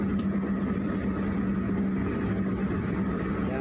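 Steady drone of a car moving at highway speed, heard from inside the cabin: engine and tyre noise with a constant low hum, unchanging throughout.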